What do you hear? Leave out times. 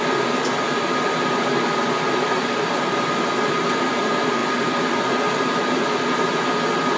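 Steady hum of projection-booth machinery and ventilation fans.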